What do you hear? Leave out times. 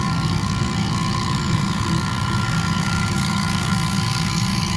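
Pinball machine humming really bad.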